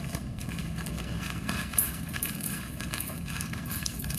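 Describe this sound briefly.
Hands working raw shrimp.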